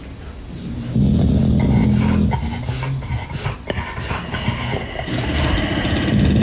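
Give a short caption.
A dog snoring.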